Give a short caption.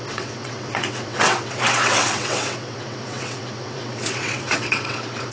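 Pieces of a wooden adjustable mold frame being pulled away from a clay tray and set down on a plywood board: a handful of sharp knocks and clatters.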